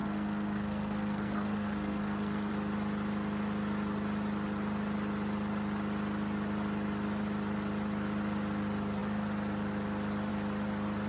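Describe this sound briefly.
Briggs & Stratton E-Series single-cylinder lawn mower engine running steadily at a constant speed with its totally clogged air filter fitted. It keeps running despite the choked filter.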